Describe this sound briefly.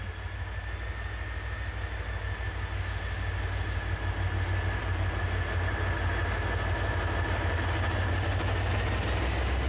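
Diesel locomotive D-2351 hauling a freight train past.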